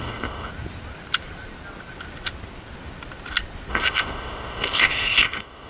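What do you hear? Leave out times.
Custom Tokyo Marui Hi-Capa gas blowback airsoft pistol firing.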